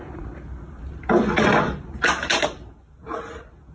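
A short clatter about a second in, followed by two sharp knocks and a softer scrape, as objects are handled and set down.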